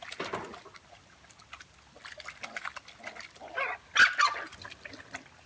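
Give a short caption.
A fluffy puppy's short yips and grunts in separate bursts, with some splashing in a plastic water basin.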